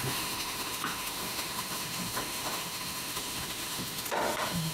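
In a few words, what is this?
frying pan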